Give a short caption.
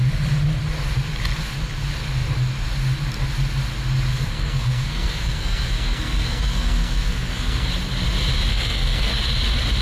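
Personal watercraft running at speed over choppy water: a steady low engine drone under the rush of spray and wind on the microphone.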